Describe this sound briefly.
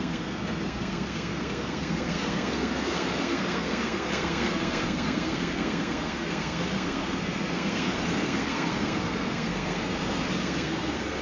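Container freight train passing at speed: a steady, loud rolling rumble of the wagons, with occasional sharp wheel clicks.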